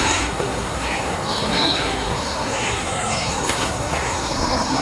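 Steady outdoor background hiss with scattered faint, short, high-pitched chirps, and a single sharp click about two-thirds of the way through.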